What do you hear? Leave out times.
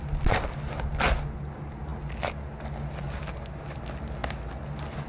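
Plastic parcel wrapping being torn open and crumpled by hand: rustling and crinkling with a handful of sharp snaps.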